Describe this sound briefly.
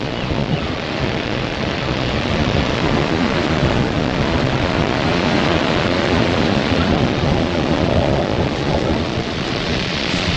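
Sea waves breaking and washing on the beach.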